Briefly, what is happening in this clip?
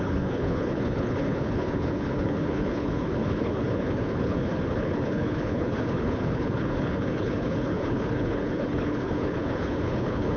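Steady rush of riding wind on the microphone over a motorcycle engine running at cruising speed, the engine's tone coming through faintly at times.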